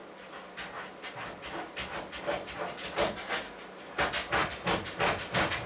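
Rapid rhythmic scratching or scraping strokes, about four a second, starting about half a second in and growing louder past the halfway point.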